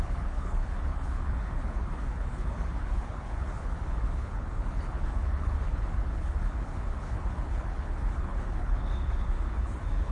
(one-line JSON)
{"title": "Gravias, Ag. Paraskevi, Greece - Deree Campus, outside of Chapel", "date": "2021-11-01 15:30:00", "description": "Recording of campus for course project. Sound is unedited except for fade in and fade out.", "latitude": "38.00", "longitude": "23.83", "altitude": "286", "timezone": "Europe/Athens"}